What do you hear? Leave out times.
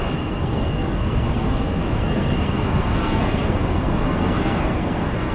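Rumbling city traffic and wind noise on the microphone of a bicycle riding along a busy avenue.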